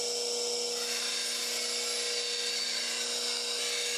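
Bench grinder with a CBN wheel running with a steady hum while the steel heel of a spindle gouge is ground against it, a hissing grind that grows louder about half a second in. The heel behind the bevel is being worn away to shorten the bevel.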